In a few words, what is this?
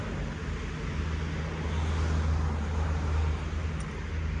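vehicle engine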